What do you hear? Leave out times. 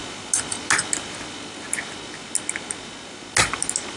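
Sparse, irregular keystrokes on a computer keyboard.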